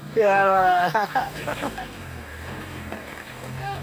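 A person's long, high-pitched vocal exclamation, with laughter, in the first second, then a low steady hum under faint talk.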